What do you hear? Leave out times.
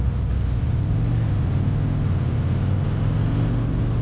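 Yamaha Virago V-twin motorcycle engine running steadily at cruising speed, its low rumble under a constant rush of wind and road noise.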